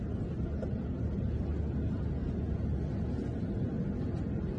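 Steady low roar of jet airliner cabin noise, heard from inside the cabin.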